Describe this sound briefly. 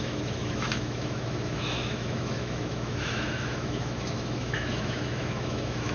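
A saltwater aquarium's water circulation runs steadily, trickling and dripping over a constant pump hum.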